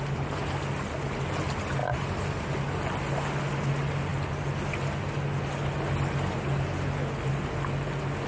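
Small motorboat's engine running steadily, a low, even drone under a wash of water and wind noise. A single short knock about two seconds in.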